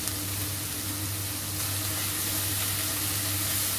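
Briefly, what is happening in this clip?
Sliced pork frying in hot oil with shallots in a nonstick wok, sizzling steadily while a spatula stirs and scrapes it around the pan.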